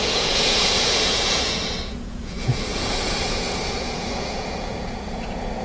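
A person's slow breathing, close to the microphone, while holding a seated yoga forward fold. There is a louder breath of about two seconds, a brief pause, then a longer, softer breath that fades out.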